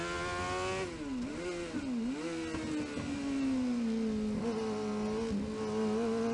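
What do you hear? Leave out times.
Suzuki GSX-R750 inline-four motorcycle engine in a crosskart at full racing pace, heard onboard. It runs at high revs, near 12,000 rpm, and its pitch drops sharply on lifts and downshifts and climbs again under acceleration several times.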